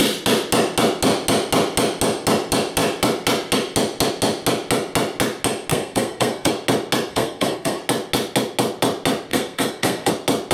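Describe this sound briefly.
Small hammer tapping lightly and rapidly on thin tin-plate, a tin toy body held against the curved back of an adjustable wrench, to beat out a dent.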